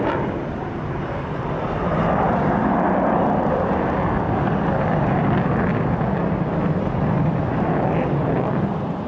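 Twin-turbofan F-15 fighter jet flying a banking turn overhead: a steady jet engine rumble that swells and eases slightly, dipping a little near the end.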